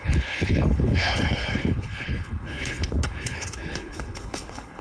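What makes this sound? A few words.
rolling rock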